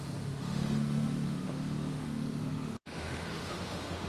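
Gas stove burner running at full flame under a frying pan, a steady noise with a low hum, while sliced onions and meat sizzle as they are stirred. The sound drops out for an instant about three seconds in.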